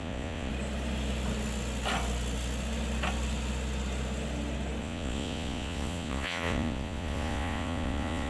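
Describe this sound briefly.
Kobelco SK135SR crawler excavator's diesel engine running steadily while it digs, with a handful of sharp knocks.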